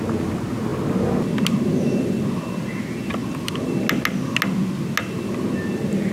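Low, steady background noise, with four sharp clicks in quick succession a little past the middle.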